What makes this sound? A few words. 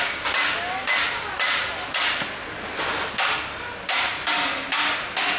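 hammer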